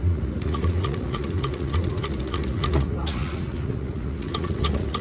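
Sewing machine stitching slowly through denim: its needle clicks evenly several times a second over a low motor hum, with a brief hiss about three seconds in.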